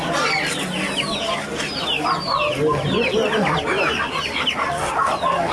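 Caged chickens and other birds clucking and chirping: a dense chorus of short, high, falling chirps over lower clucking calls.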